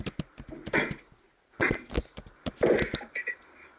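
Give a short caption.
Irregular soft thumps and knocks from hands pressing and patting sweet potato roti dough on a floured pastry mat.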